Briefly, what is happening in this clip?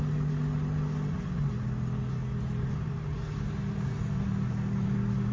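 Factory Five GTM's mid-mounted Corvette Z06 V8 heard from inside the cabin while driving.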